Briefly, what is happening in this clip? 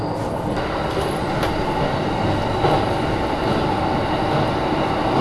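Interior running noise of a JR E235 series electric train car in motion: a steady rumble from wheels and track.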